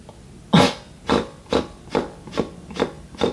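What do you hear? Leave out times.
A person's mock sobbing.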